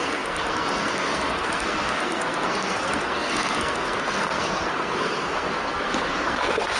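Steady rush of a fast-flowing river's current. A short, louder flurry of sharper sounds comes near the end.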